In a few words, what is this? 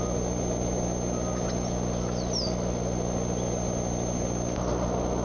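mechanical hum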